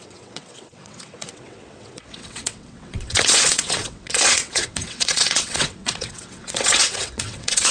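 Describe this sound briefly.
Slime squished and pressed by hand: an irregular run of sticky pops, clicks and crackles in clusters.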